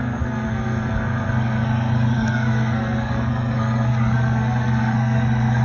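Ram 1500 pickup truck's engine idling with a steady low hum.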